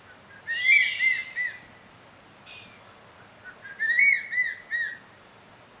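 Sri Lankan crested serpent eagle calling: two loud bouts, about three seconds apart, each a quick run of short whistled notes.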